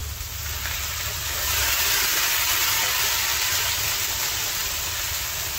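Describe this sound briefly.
Hot melted beeswax and water running and dripping from a squeezed strainer bag back into a pan of hot wax, making a sizzling hiss.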